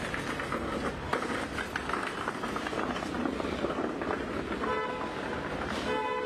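A steady rolling rumble, with two short horn toots about four and a half and five and a half seconds in, the second a little longer.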